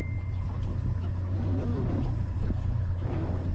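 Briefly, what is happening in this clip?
A small engine running steadily on the boat, a low even drone. Over it come faint scattered rustles and knocks of a cast-net line being hauled in hand over hand.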